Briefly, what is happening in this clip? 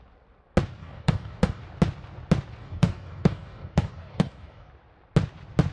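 Daytime fireworks bursting overhead in loud bangs.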